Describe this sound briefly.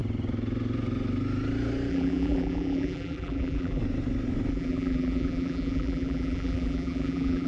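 Honda CRF300 Rally's single-cylinder engine running while riding.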